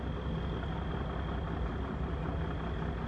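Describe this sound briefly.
Heavy dump-truck diesel engine idling with a steady low drone.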